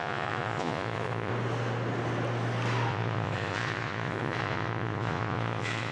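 Ice hockey play: about half a dozen sharp knocks of sticks, puck and boards, with skates scraping on the ice in between, over a steady low hum.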